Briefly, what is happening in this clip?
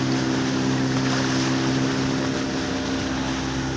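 Fibre speed boat's engine running steadily at speed, its hum holding one even pitch, over the rush and splash of water along the hull, heard from on board.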